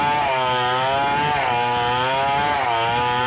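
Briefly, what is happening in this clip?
Stihl 070 two-stroke chainsaw running hard while ripping lengthwise along a palm log.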